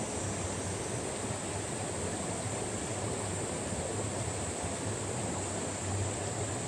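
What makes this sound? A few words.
stream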